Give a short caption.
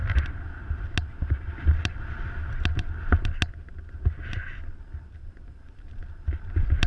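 Skiing through deep powder heard on a body-worn camera: a steady low rumble of wind buffeting the microphone over the hiss of skis through snow, with frequent sharp clicks and knocks from skis and poles.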